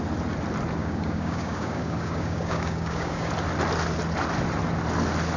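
Wind buffeting the microphone over choppy sea, with waves washing and a steady low engine drone underneath.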